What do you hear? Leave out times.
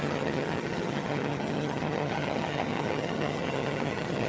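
Loaded double-stack intermodal container cars of a freight train rolling past close by, loud and steady, with a faint high squeal from the wheels.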